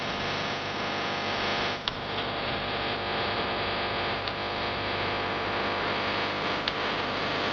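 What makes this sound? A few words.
hum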